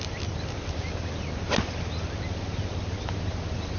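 A golf club striking a ball played out of a divot on grass: one sharp crack a little under two seconds in, the ball caught really flush.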